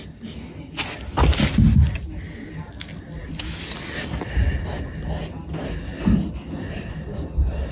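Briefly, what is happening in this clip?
Handling noise from a phone held close to the microphone: irregular rubbing and soft knocks.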